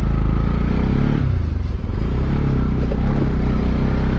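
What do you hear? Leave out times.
Motorcycle engine running while riding, with road and wind noise; its engine note shifts a few times.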